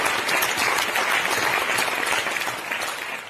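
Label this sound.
audience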